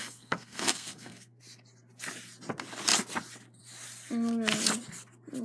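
Paper pages of a book being flipped and rustled in several bursts, with a brief hummed voice sound near the end.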